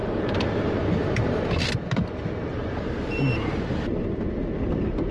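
Jeep Wrangler heard from inside the cab on a dirt track, with a steady run of engine and tyre noise. Two sharp knocks come about one and a half seconds in, the first the loudest, followed by a few smaller clicks.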